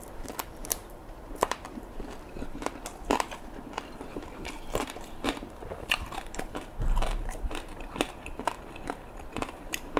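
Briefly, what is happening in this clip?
Close-up chewing of fried red tilapia, with many short crisp crunches and wet mouth sounds.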